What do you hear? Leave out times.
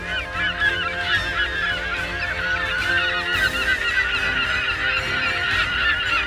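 Seabird colony calling.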